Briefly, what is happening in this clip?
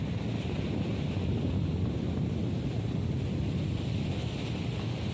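Wind buffeting the microphone over a steady rush of sea surf.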